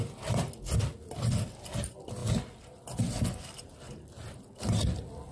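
Spoon stirring and tossing puffed rice with wet chutney in a stainless steel bowl, scraping and knocking against the bowl about twice a second.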